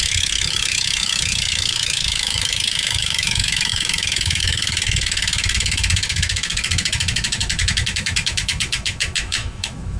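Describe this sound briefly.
Stock Sapient BMX rear hub's pawls ratcheting as the wheel freewheels: several short bursts of clicking.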